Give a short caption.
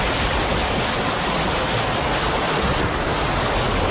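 Steady rush of a boat's bow wave breaking and hissing along the hull, with wind buffeting the microphone.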